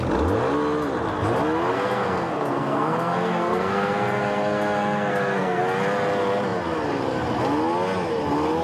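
Lynx Commander 800 snowmobile's two-stroke engine revving as the sleds pull away over snow, its pitch rising and falling again and again with the throttle.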